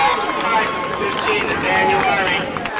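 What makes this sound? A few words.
crowd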